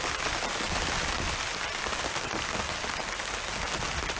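Steady rain falling, with individual drops striking close by; one sharper drop strike comes about two and a half seconds in.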